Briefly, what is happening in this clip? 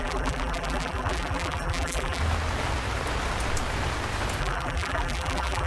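Steady rain falling, an even hiss of drops with a few sharper single drop hits.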